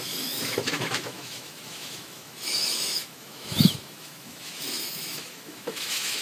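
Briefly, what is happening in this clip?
A kitten and a rabbit tussling on a bed: rustling and scrabbling on the sheet.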